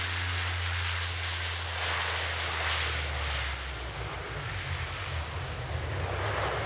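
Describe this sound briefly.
Saab 340B turboprop landing, its two General Electric CT7 engines and propellers droning and falling in pitch as it passes and touches down.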